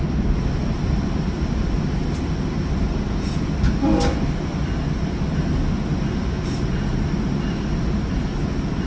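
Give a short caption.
Commuter train heard from inside a Bombardier bi-level coach while running on the rails: a steady low rumble of wheels and track.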